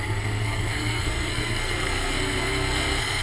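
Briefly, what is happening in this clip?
1986 Toyota Corolla GTS (AE86) with a 1.8-litre 7A-GE stroker four-cylinder engine running hard, revs rising and falling through an autocross run, over a steady hiss of wind and road noise.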